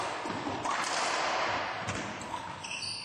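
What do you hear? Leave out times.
Racquetball rally.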